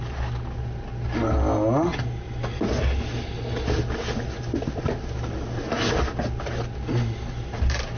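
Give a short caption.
Sealed cardboard hobby boxes being handled and set down in a stack: scattered knocks and bumps over a steady low hum.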